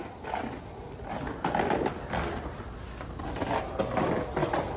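Skateboard wheels rolling along concrete paving as the rider pushes, with irregular clacks as the wheels cross the joints and brick strips.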